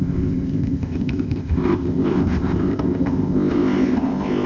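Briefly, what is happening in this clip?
Can-Am Renegade XMR 1000's V-twin engine, fitted with an aftermarket megaphone exhaust, revving up and down over and over under hard throttle.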